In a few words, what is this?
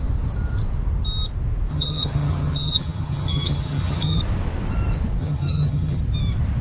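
variometer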